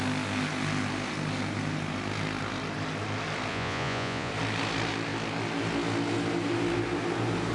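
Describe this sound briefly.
A pack of quarter-midget race cars with small engines buzzing continuously as they lap a small oval, the engine pitch drifting up and down as the cars pass and run through the turns.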